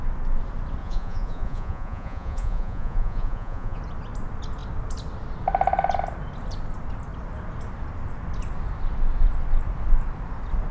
Via Villa Patt, Sedico BL, Italia - rhythmic concert
Woodpecker’s rhythmic concert in a wood (Villa Patt di Sedico, Belluno, Italy)